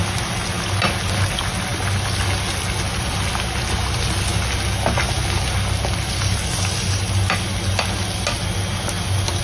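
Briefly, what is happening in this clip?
Meat simmering in broth and oil in a nonstick pan, giving a steady sizzle. A wooden spatula stirs it, with a handful of short sharp knocks against the pan scattered through.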